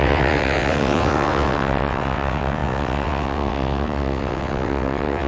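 Jet airliner's engines at takeoff power during the takeoff roll: an even rushing noise that slowly fades as the plane moves away.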